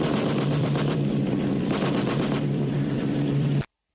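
Film soundtrack of a biplane's engine droning steadily, with several short bursts of rapid machine-gun fire over it. The sound cuts off abruptly near the end.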